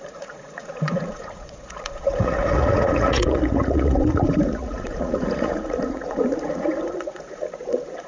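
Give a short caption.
Muffled underwater gurgling and sloshing as heard by a camera in a waterproof housing, with scattered small clicks.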